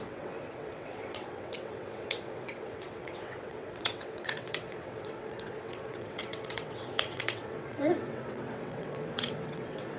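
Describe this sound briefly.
Close-miked eating of a boiled blue crab in spicy sauce: irregular sharp cracks and clicks from the shell being picked apart, with wet sucking and chewing sounds as meat is drawn from the legs.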